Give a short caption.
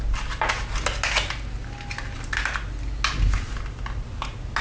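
Thin PET plastic from a cut 2-liter soda bottle crinkling and crackling in irregular clicks as it is folded in half and creased flat by hand against a tabletop, over a steady low hum.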